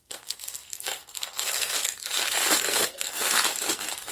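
Crinkly packaging being crumpled and handled as a piece of jewellery is unwrapped. It starts about a quarter second in as a dense crackle and grows louder about halfway through.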